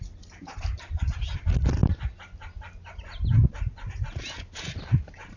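Small birds feeding at a hanging wire-mesh tube seed feeder: a rapid, uneven run of pecking clicks and taps, broken a few times by louder low thumps and wing flutters as birds land and take off.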